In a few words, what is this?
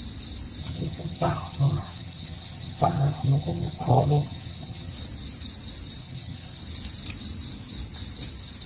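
machete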